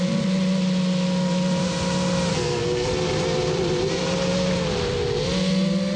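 Motors and propellers of a Darwin 7-inch FPV quadcopter buzzing steadily, heard from its onboard camera. The pitch sags a few seconds in and comes back up about two seconds later.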